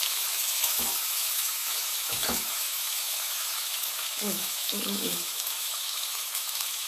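Food sizzling steadily on a hot griddle, with a few sharp clicks of a knife and fork against the griddle plate as a ribeye steak is cut. A brief hummed vocal sound about four and a half seconds in.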